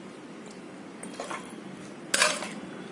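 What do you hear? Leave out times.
Steel serving spoon clinking and scraping against a metal kadai while chicken in thick gravy is scooped out and laid over rice.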